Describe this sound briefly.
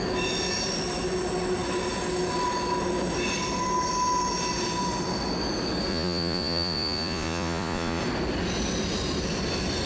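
Empty covered hopper cars of a long freight train rolling through a curve, their wheels squealing against the rail. Several high squeal tones come and go over the continuous rumble of wheels on track.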